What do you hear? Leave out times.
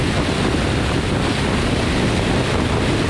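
Steady road and wind noise from a car driving along a highway: an even rush, strongest in the low end, that holds at one level throughout.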